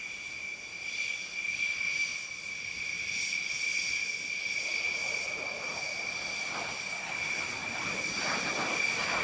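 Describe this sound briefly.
Dassault Rafale fighter's twin Snecma M88 turbofan engines running at ground idle: a steady, high-pitched turbine whine over a rushing jet noise.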